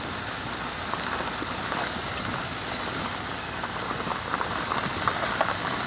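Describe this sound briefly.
Wind rushing over the microphone with road noise from a moving vehicle.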